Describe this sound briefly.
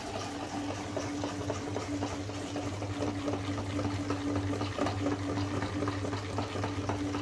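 Slime squeezed through a metal meat grinder's plate, with a dense wet crackle over a steady machine hum.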